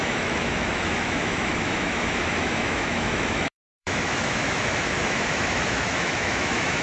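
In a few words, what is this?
factory machinery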